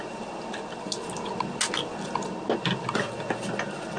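Small plastic clicks and taps as the parts of a toy car's plastic chassis are handled and fitted, with two sharper clicks a little under two seconds in and near three seconds.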